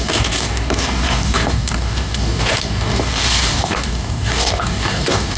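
Footsteps on concrete steps strewn with dry leaves: irregular crackles and crunches of leaves underfoot, with a brief rustle about three and a half seconds in.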